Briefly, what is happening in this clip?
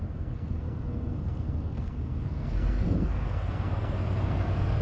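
A motor vehicle passing close by.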